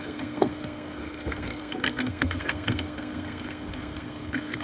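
Hookup wires with crimped ferrules being handled at stepper-driver terminal blocks: scattered small clicks and rustles, over a steady faint hum.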